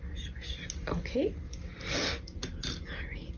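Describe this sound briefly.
Soft makeup brushes stroked over the microphone.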